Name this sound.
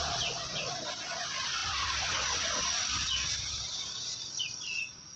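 bird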